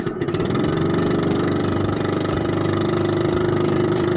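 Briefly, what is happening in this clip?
Small outrigger fishing boat's engine running.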